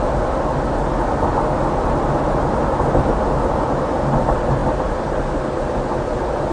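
Steady low road rumble of a car driving: tyre and engine noise with no distinct events.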